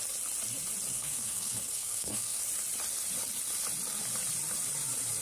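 Thattai vadai patties deep-frying in hot oil in a pan: a loud, steady sizzle that cuts off suddenly near the end.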